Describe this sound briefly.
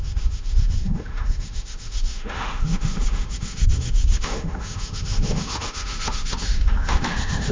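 Footsteps crunching over dry, stony ground, with wind rumbling on the microphone and a few faint high chirps.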